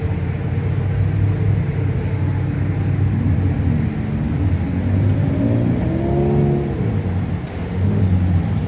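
A 2.5-inch FPV quadcopter's 6000KV brushless motors buzzing over a low steady rumble, their pitch rising and falling a few times about halfway through as the throttle changes.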